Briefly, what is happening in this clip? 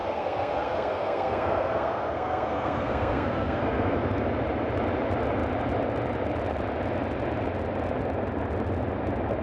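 Boeing 747-8F's four GEnx turbofan engines running as the freighter taxis and turns on the runway: a loud, steady jet rumble and rush.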